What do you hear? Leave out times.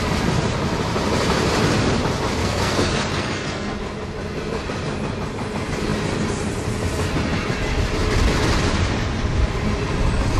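Train rolling past, its wheels clicking and clattering over the rails in a steady, loud run.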